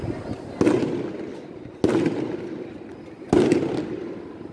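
Three loud firework bangs, each dying away over about a second, spaced roughly a second and a half apart, over the murmur of a large crowd.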